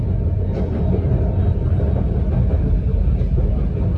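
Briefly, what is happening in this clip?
Cabin noise of a narrow-gauge Yokkaichi Asunarou Railway train car under way: a steady low rumble of wheels on rail and running gear.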